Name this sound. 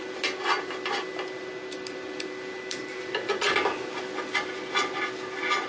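hex key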